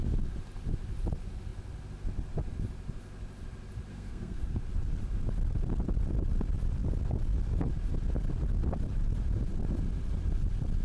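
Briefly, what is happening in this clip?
Strong wind buffeting the microphone.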